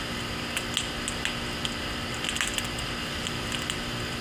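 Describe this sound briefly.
Wood fire in a fire pit crackling and popping: irregular sharp snaps over a steady low hiss.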